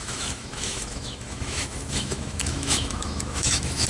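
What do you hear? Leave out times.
Small steel cam shims being sorted by hand over a plastic parts tray: light scattered clicks and rustling as the shims are picked up and turned over.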